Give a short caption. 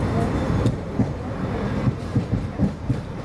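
Interior of a Budd-built Miami Metrorail rapid-transit car under way: a steady rumble of wheels and running gear.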